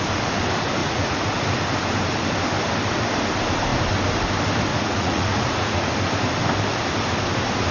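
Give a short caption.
Steady, even rushing noise like running water, unchanging throughout.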